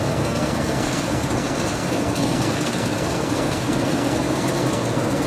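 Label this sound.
diesel locomotive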